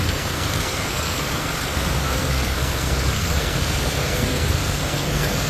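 Heavy rain pouring down onto a paved road, a steady even hiss, with a low rumble of vehicle engines underneath.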